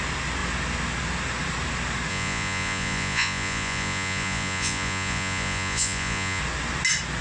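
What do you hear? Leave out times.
Metal spoon and fork clinking against a dinner plate of rice, about ten separate sharp clinks.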